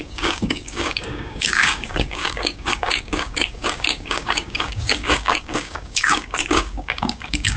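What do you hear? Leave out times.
Close-miked crunching and chewing of a flaky, caramelized kouign-amann pastry: a dense run of sharp, crisp crackles as the laminated crust breaks between the teeth.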